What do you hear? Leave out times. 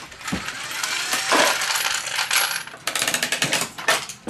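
Dillon 1100 progressive reloading press cycling as 9mm rounds are loaded, with brass cases and cartridges clinking and rattling against each other, with a few brief breaks.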